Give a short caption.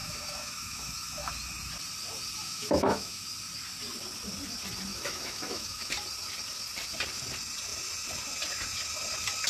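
Steady high insect chirring in the background with scattered light clicks.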